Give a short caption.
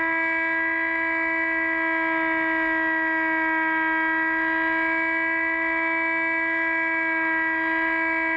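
Dynam Hawk Sky RC plane's electric motor and propeller running at full throttle, heard from a camera on the plane: a loud, steady whine that holds one pitch.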